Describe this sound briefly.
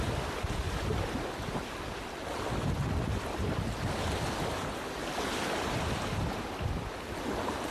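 Small waves lapping and breaking on a pebbly river shore, with a steady wash of wind.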